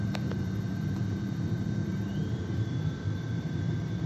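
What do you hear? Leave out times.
ATR 72-600 turboprop engine and propeller heard from inside the cabin during taxi: a steady drone with a few fixed whining tones.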